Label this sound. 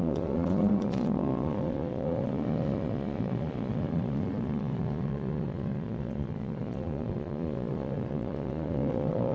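car engine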